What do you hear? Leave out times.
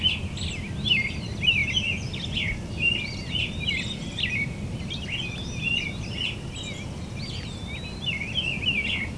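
Many birds singing at once in a busy twilight chorus, a constant overlap of quick chirps and trills, over a steady low rumble.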